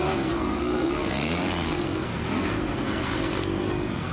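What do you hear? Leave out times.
A Gas Gas EX250F dirt bike's single-cylinder four-stroke engine revving up and down again and again as it is ridden along a rough trail.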